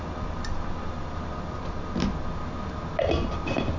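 Light clicks and taps on a glass mason jar: a couple of faint ones, then a quick cluster of knocks about three seconds in as a plastic lid is set on the jar and screwed down.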